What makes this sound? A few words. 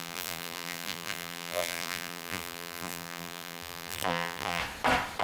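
bamboo splitting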